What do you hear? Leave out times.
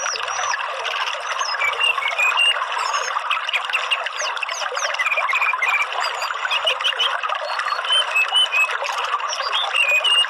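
Songbird chirps and short whistled phrases repeating over a steady rushing hiss, like running water, in a bird-lure recording.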